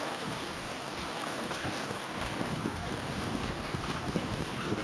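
Wind buffeting the microphone over water lapping on a lake, a steady rushing noise with small splashy ticks; the low wind rumble grows stronger about two seconds in.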